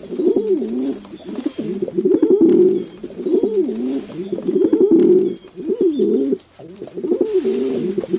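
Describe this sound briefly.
Pigeons cooing.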